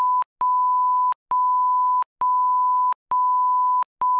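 Censor bleep: a single steady pure beep tone repeated in even pulses of about three-quarters of a second, roughly one a second, masking speech that was edited out.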